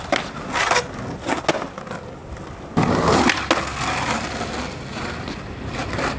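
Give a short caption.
Skateboard wheels rolling on concrete pavement, swelling and fading over several runs. The rolling is broken by sharp clacks of the board popping and landing on ledge tricks, often two or three close together.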